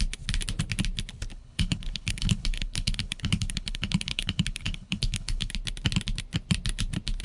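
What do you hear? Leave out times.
Typing on the stock Kit Adam R2, a Lego-brick mechanical keyboard with S² linear switches and white/grey OEM-profile double-shot PBT keycaps.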